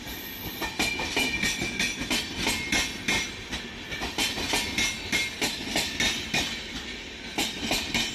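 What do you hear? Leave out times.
Express train of LHB passenger coaches running past at speed, its wheels clicking in quick regular groups over the rail joints, with a thin high ringing over the clatter.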